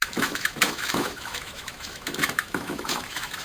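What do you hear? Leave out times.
A dog splashing and sloshing water in a plastic paddling pool while pushing a ball around in it.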